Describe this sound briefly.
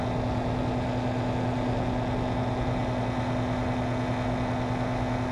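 Paramotor engine and propeller running at a steady throttle in flight, a constant drone that holds the same pitch throughout.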